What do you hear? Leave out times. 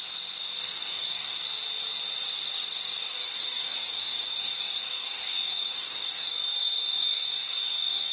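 Spindle of a 1998 Supermax Rebel-8 CNC vertical machining center spinning up.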